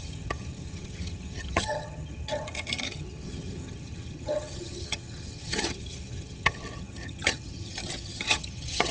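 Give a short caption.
Metal cooking pots and utensils clattering and scraping as food is stirred.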